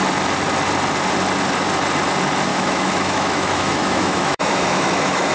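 Refrigeration condensing unit running steadily: the replacement Copeland semi-hermetic compressor humming under the even rush of the condenser fans. The sound drops out for an instant about four and a half seconds in.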